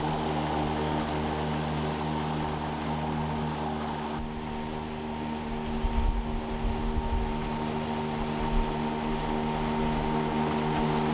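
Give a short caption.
Toro 60V Flex Force battery lawn mower running steadily while cutting grass in mulching mode: an even electric motor and blade hum with a high whine held on one pitch.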